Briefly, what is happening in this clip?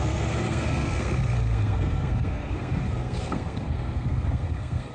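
Kenworth T880 day-cab tractor's diesel engine running as the bare tractor drives slowly past on gravel.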